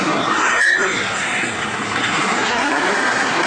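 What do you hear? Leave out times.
Chevrolet Silverado SS pickup doing donuts: its V8 revving up and down hard while the rear tyres squeal and skid on the pavement.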